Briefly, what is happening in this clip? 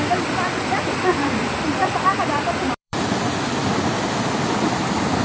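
Steady rush of water from a rocky mountain stream.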